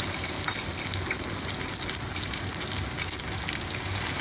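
Breadcrumb-coated balls being lowered into hot oil in a small pan, the oil sizzling steadily with many sharp crackles.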